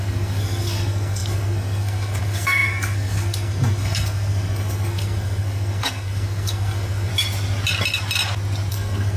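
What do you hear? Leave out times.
Spoons and fingers clinking and scraping on plates and bowls now and then during a meal, over a steady low hum.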